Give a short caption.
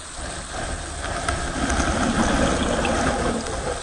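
Underwater ambience heard through a camera housing: a steady low rumble with two swells of rushing noise.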